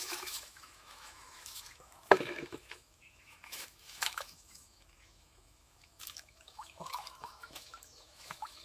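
Shallow stream water splashing and dripping as hands turn over rocks in the streambed, in short bursts, with one sharp knock about two and a half seconds in.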